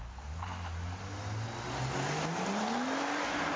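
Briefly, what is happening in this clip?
BMW M135i's turbocharged straight-six accelerating through a concrete underpass, its exhaust echoing off the walls.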